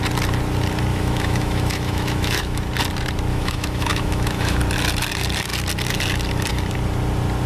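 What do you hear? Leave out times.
A plastic bag of shredded mozzarella crinkling and rustling as it is cut open and handled, in clusters of crackles, over a steady low mechanical hum.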